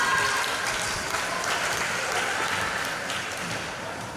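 Spectators clapping and cheering for a two-point basket just scored, dying away over a few seconds.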